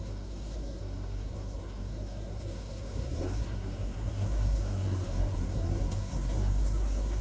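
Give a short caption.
Diesel engine of a JCB 3DX backhoe loader running steadily while it digs and swings soil, with a tractor engine idling alongside.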